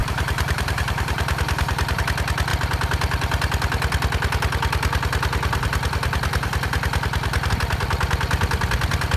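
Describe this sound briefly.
Single-cylinder diesel engine of a HINOTA HG Gold 155 DI two-wheel walk-behind tractor running steadily under load while it pulls a disc plough through dry soil. It makes a rapid, even chugging of exhaust beats.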